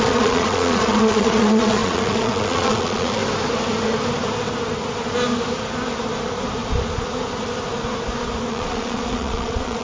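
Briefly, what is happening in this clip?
Honeybees buzzing steadily at a hive entrance, many of them fanning with their abdomens raised.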